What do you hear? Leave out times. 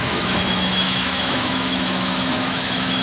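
Plastics thermoforming plant machinery running: a steady hum.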